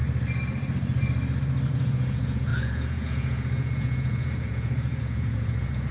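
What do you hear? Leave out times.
Double-deck diesel commuter train going by, its locomotive's engine a steady low rumble.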